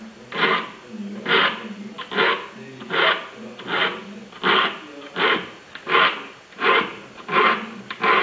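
A small file stroking across the steel teeth of a Japanese saw clamped in a saw vise, sharpening it with short rasping strokes in a steady rhythm of about three every two seconds.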